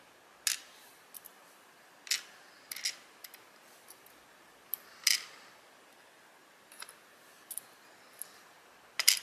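Metal tweezers handling small brass lock pins and setting them into a plastic pin tray: about a dozen light, irregular clicks and taps, the loudest near the end.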